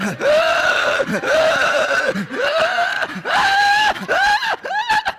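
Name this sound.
human voice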